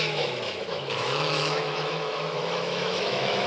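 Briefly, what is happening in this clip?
Off-road race trucks' engines running hard in a steady, loud drone.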